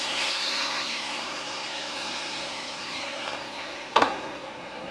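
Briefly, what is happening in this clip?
Burning car.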